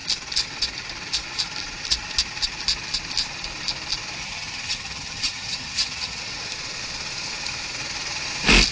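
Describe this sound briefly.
Rental go-kart engine running steadily under way, heard from a camera mounted on the kart.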